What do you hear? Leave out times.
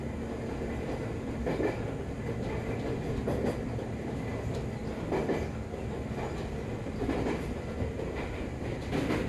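A Joshin Line electric train running along the track.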